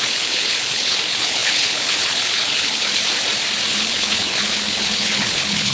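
Steady, even hiss of noise with a few faint ticks.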